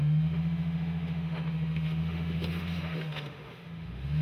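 Rock-crawling Jeep's engine revving hard under load as it climbs a rock ledge: the revs rise and hold for about three seconds, drop off briefly, then rise again near the end. A few sharp knocks of tyres and chassis on rock.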